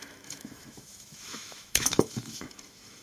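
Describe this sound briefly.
Handling noise as the scored outer jacket of a 12-gauge speaker cable is worked loose and pulled off the inner wires.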